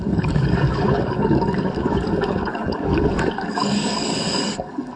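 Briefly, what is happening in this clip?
Scuba diver breathing through a regulator, recorded underwater: short hissing inhales alternating with longer bubbling exhales, about four breaths in all.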